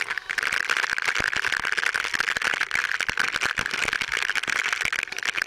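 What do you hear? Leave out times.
Waterfall water pouring straight onto the camera: a loud, dense rattling patter of drops striking the housing over a steady rushing hiss of falling water.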